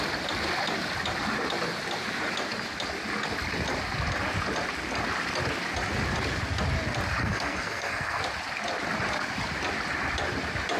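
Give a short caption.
Bullock-driven manual water pump running: its metal gear wheel turns with steady, regular clicking, over the rush of pumped water.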